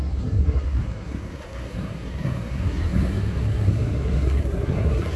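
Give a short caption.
Wind buffeting the phone's microphone: a low, uneven rumble that swells and eases.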